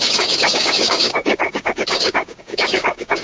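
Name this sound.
breathing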